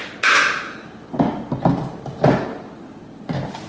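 Plastic clicks and taps from a Ninja Creami Breeze pint container and its lid being handled and fitted to the machine: one louder clatter about half a second in, then a few lighter taps.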